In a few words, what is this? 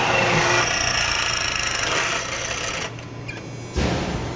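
hole saw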